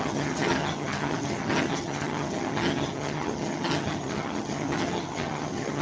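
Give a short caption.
Paper cup making machine running at speed, a steady rhythmic mechanical clatter of repeated strokes.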